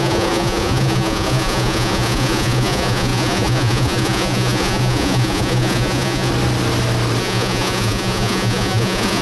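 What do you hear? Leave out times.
Motorboat engine running with a steady low hum over the rush of water along the hull and wind on the microphone.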